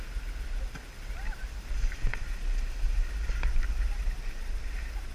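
Wind buffeting the microphone of a camera moving down a ski slope: a low rumble that grows louder in the middle, with three faint clicks.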